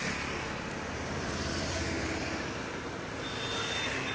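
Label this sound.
road traffic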